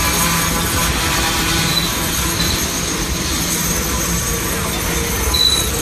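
Freight train cars rolling past at close range, a tank car followed by covered hoppers: a steady rumble of steel wheels on the rails with a few short, faint high wheel squeals.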